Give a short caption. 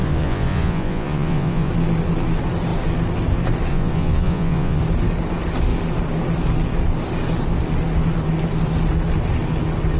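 Steady rolling and wind noise of a bicycle ride.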